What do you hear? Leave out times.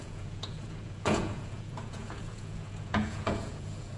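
Wooden spatula stir-frying noodles and vegetables in a metal wok: a soft rustle and scrape of the food, with about seven sharp knocks of the spatula on the pan.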